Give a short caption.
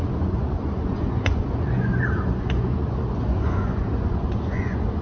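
A few short, separate bird calls over a steady low background rumble.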